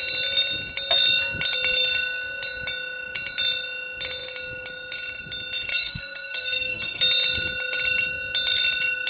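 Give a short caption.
Korean wind bell (pungyeong) swung by strong gusts, its clapper striking over and over so the metal rings in a continuous, layered tone.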